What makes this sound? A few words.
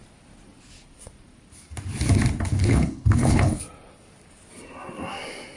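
handling noise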